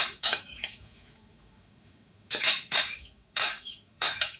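Metal spoon clinking against a divided serving dish and mixing bowl while scooping dry ingredients: two clinks at the start, then after a pause of over a second, a quick run of clinks.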